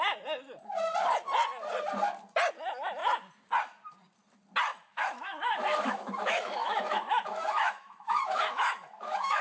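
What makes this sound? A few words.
dog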